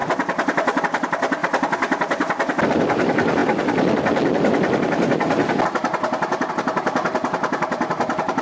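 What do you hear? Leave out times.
Three-cylinder Callesen 427 CO boat engine running steadily, its sound changing abruptly several times.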